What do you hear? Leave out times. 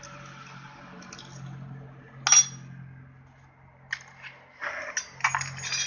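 Small metal engine parts and hand tools clinking against metal as a scooter's cylinder head is taken apart.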